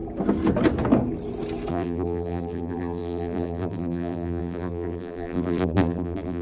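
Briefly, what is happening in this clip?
Zummo Z06N automatic citrus juicer running with a steady motor hum while it presses lemons, juice trickling into a glass jug.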